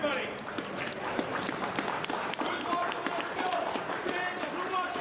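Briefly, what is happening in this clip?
Men's voices talking, over crowd chatter and scattered clicks and footfalls in a large hall.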